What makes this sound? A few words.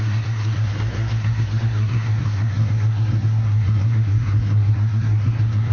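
motorcycle engine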